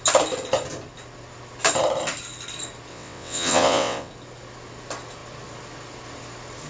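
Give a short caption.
A plastic cup and small toy clattering and scraping on a bathtub floor as a cat bats them around, in irregular bursts.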